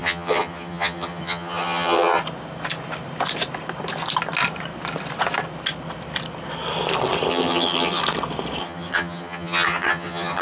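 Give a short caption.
A person chewing food close to the microphone, with scattered light clicks and taps from handling a plastic container and spoon.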